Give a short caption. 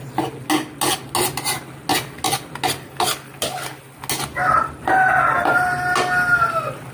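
Raw ground pork being mixed and stirred in an aluminium wok.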